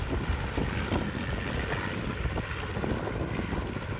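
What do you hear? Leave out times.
Vintage piston-engine propeller warbirds, including a P-38 Lightning with its twin Allison V-12s, making low passes.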